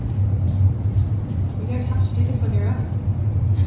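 A steady low hum fills the room throughout, with a voice speaking faintly about two seconds in.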